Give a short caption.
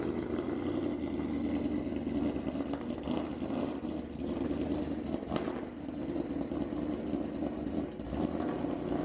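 Shelby GT500 Mustang's supercharged V8 running as the car is driven slowly around a lot. The engine note rises and falls with light throttle several times.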